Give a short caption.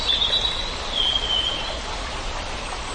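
Songbirds chirping and singing over a steady rush of flowing water.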